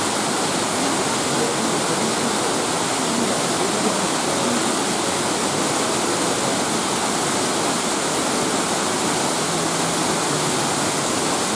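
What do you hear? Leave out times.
Fukuroda Falls, a tiered waterfall, rushing steadily as its water pours in many thin streams down and over the rock face.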